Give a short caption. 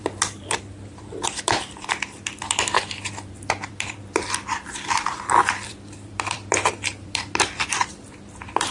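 Hands squeezing, pressing and kneading soft jelly slime, giving an uneven stream of sticky crackles and pops, with the crinkle of a thin plastic tray as slime is pressed out of it. A faint steady hum lies underneath.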